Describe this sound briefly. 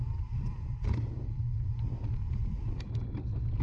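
Mountain bike rolling fast over leaf-covered dirt singletrack, heard through a handlebar-mounted camera: a heavy, steady low rumble of wind buffeting the microphone, with the rattle and crunch of the tyres on the trail and a few sharp knocks from bumps.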